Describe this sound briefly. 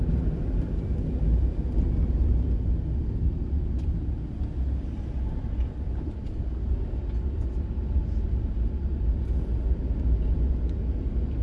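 Steady low engine and road rumble heard from inside a vehicle's cab as it drives at town speed.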